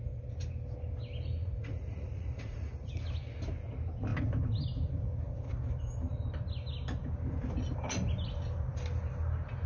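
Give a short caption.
Blacksmith's hand hammer striking hot steel clamped in a post vise: a few single ringing blows.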